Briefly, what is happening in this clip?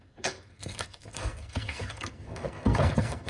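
Close-up handling of a cardboard advent calendar and paper jewellery cards: quick clicks, taps and crinkles of card under fingertips and long fingernails, with card doors being torn open.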